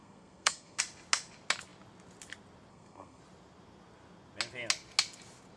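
Old hand tools striking a wooden log being carved into a sculpture. Four sharp strikes come about a third of a second apart, then two lighter taps and a pause, and three more strikes near the end.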